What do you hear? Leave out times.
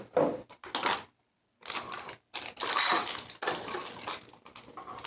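Plastic packaging crinkling and rustling in irregular bursts: a clear plastic tray and plastic bags of action-camera mounts and accessories being handled, with light knocks and short silent gaps between.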